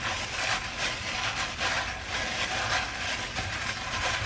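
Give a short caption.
A hand in a disposable plastic glove mixing sliced pork in a glass bowl.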